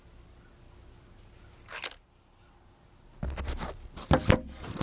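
Handheld phone camera being picked up and moved: a brief swish about two seconds in, then a second and a half of loud rubbing and handling noise against the microphone, with a few sharp knocks near the end.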